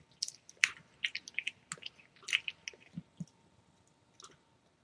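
Calico mother cat eating wet food from a metal bowl: faint, irregular wet chewing and smacking clicks that stop about three and a half seconds in.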